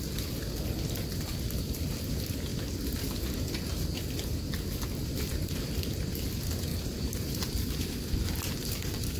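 Light rain pattering: scattered faint drops ticking over a low steady rumble, with one sharper tick near the end.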